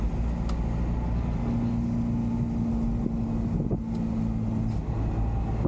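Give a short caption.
JAC truck's engine running and tyres on the road, heard inside the cab while driving; the engine note shifts in pitch several times.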